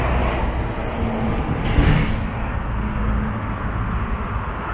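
Road traffic: motor vehicles passing with engines running, a heavier rush of noise in the first two seconds and a short knock about two seconds in.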